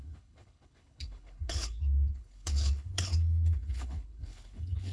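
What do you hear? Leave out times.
Metal cookware clattering.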